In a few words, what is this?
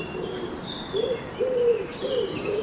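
pigeon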